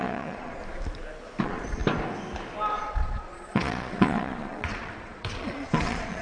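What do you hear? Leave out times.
A basketball bouncing on a hard sports-hall floor, a series of irregularly spaced bounces as a wheelchair basketball player readies a free throw.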